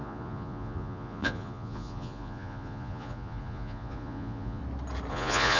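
Floor jack being worked under a car: a single sharp click about a second in, then a louder rushing, scraping noise for about a second near the end.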